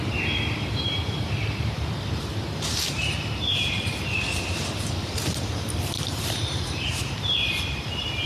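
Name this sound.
birds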